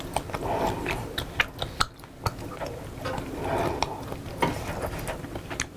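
Close-miked eating: chewing and wet mouth sounds from a bite of Korean army stew (budae-jjigae), with irregular sharp clicks and taps as wooden chopsticks knock against the bowl and the metal pot.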